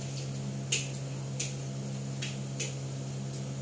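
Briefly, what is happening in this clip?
Metal tongs clinking and scraping against a wok while potato omelette is turned in it: irregular sharp clanks.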